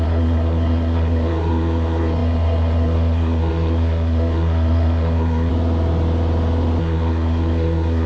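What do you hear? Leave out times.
Cessna 172S's four-cylinder Lycoming IO-360 engine and propeller running at takeoff power through the takeoff roll and climb-out, a steady deep drone that does not change.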